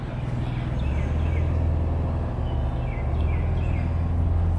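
A low steady rumble, louder from about a second in, with small birds chirping repeatedly in short falling notes.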